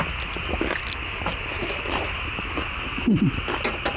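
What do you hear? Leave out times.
People eating: chewing, with chopsticks and a spoon clicking and scraping against the cauldron lid, over a steady high hiss.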